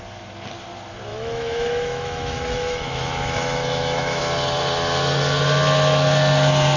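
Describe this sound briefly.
High-speed motorboat engine on a flyby pass.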